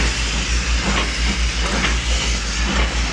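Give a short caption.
Steam locomotive working slowly: a steady loud hiss of escaping steam.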